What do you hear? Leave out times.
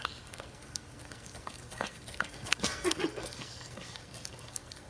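A German shorthaired pointer licking and smacking its mouth sticky with peanut butter.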